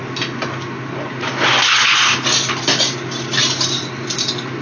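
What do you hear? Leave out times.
Kitchen clatter of metal utensils and cookware knocking and clinking.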